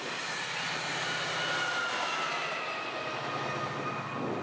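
SunRail commuter train passing: a steady rumble with a low engine drone and a whine whose pitch slowly falls.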